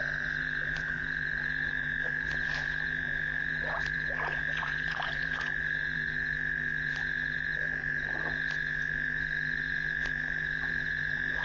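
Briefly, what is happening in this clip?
Frog chorus: a dense, unbroken high-pitched trill.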